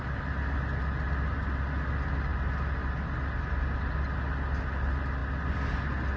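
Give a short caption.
Vehicle engine and tyre noise heard from inside the cab while driving: a steady low drone.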